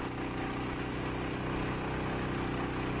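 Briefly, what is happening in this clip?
Small boat engine running steadily on a test run, pushing a fiberglass boat along a canal.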